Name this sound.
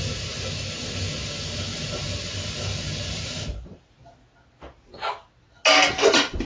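boiling water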